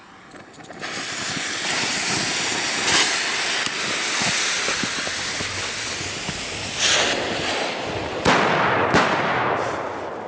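A lit firecracker hissing and throwing out smoke for several seconds, then going off in a series of sharp bangs in the last few seconds, the loudest near the end.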